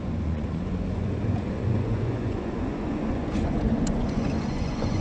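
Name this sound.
fishing reel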